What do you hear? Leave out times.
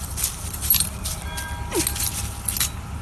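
Australian Shepherd puppy at play.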